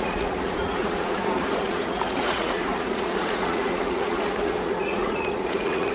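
Boat engine running steadily, a constant hum over the rush of water.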